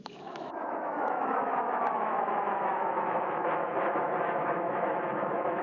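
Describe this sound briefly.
Aircraft flying overhead.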